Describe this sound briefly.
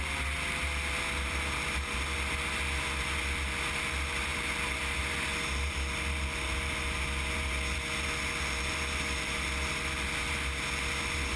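Cosmos weight-shift microlight trike's engine and pusher propeller running steadily in flight.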